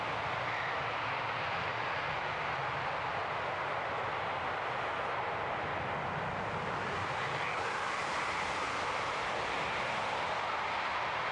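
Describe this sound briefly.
Eurofighter Typhoon fighter jets taking off in turn, their twin EJ200 turbofan engines at takeoff power.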